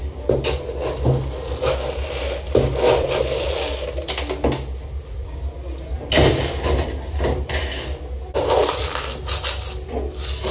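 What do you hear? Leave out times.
Kitchen clatter while cooking: pots, dishes and utensils knocking and scraping in irregular clicks and clanks.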